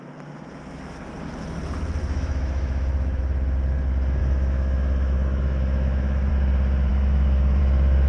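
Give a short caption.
Motor vehicles driving past on a wet road.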